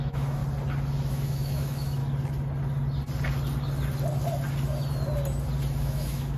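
Birds chirping now and then over a steady low hum, with a few faint clicks.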